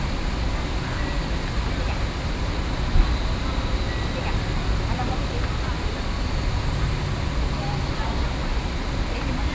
Group chat between foreign caregivers, Sony Pcm D50+ Soundman OKM II